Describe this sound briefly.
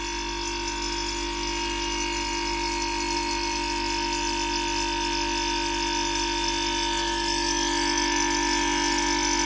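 Hitachi 1.5-ton air-conditioner compressor running with a steady electric hum while it pumps its discharge pressure up against a gauge in a compression test. It builds pressure quickly, which the owner takes as a sign that the compressor is still good.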